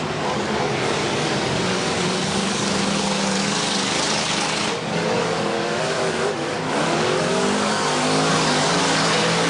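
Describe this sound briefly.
Engines of a compact car and a pickup truck racing around a dirt oval track, their pitch rising and falling repeatedly as they rev up and ease off, the sound swelling several times as they come past.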